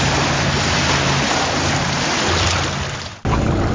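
Lake waves washing against a rocky breakwall, with wind on the microphone and a steady low hum underneath. The sound cuts out abruptly for a moment about three and a half seconds in, then the water and wind noise resumes.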